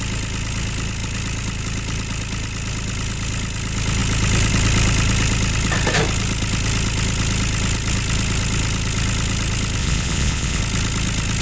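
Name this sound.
tractor engine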